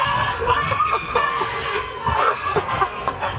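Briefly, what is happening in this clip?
A person laughing and giggling in short bursts.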